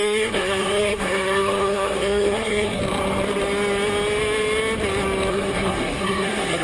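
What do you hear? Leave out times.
Onboard sound of a KZ shifter kart's Maxter 125cc two-stroke engine at racing speed, its pitch climbing and dropping back sharply at gear changes.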